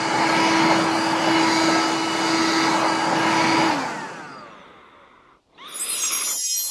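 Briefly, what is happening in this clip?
Toy vacuum cleaner's small motor running with a steady whir and hum.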